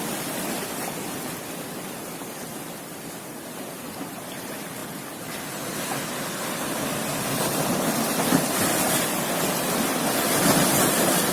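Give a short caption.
Ocean surf breaking and washing up a beach.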